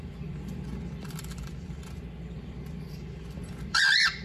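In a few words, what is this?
cockatiel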